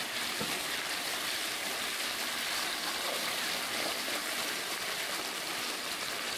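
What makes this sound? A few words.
frying food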